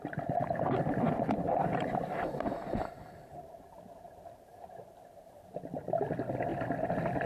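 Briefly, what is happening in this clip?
Scuba regulator breathing underwater.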